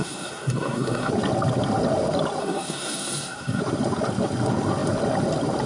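A scuba diver breathing through a regulator underwater: bubbling exhalations with a short hiss a little past halfway, cutting off suddenly near the end.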